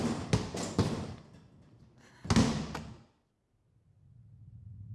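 A toilet stall door slammed shut, with sharp clicks and rattles in the first second, then a second loud bang about two and a half seconds in. After a brief silence a low rumbling drone fades in.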